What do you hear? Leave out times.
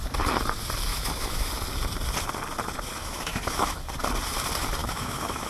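Mountain bike tyres rolling over a trail of fallen leaves, a dense continuous crackling and rustling, over a steady low rumble of wind and riding noise on the helmet-camera microphone.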